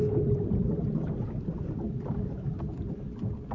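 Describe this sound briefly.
Water lapping against a small boat.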